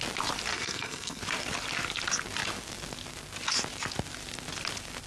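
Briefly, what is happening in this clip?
Irregular rustling and crunching noises in clusters.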